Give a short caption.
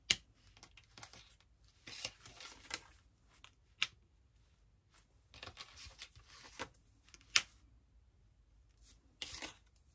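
Small thin metal cutting dies being handled and sorted by hand: irregular light clicks and clinks as they tap against each other and the table, with short rustles of handling in between.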